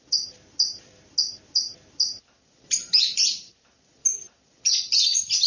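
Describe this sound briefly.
Blue-crowned hanging parrot (serindit) singing.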